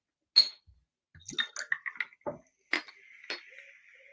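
Indian tonic water poured from a bottle into a glass of gin over ice: a few clinks of glass and ice, then a steady pour for the last couple of seconds.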